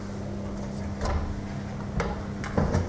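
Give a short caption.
An oven being opened and a cake pan taken out on its metal rack: several scattered sharp clicks and knocks from the door, rack and pan, over a steady low hum.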